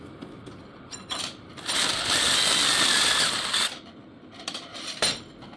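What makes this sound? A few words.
lathe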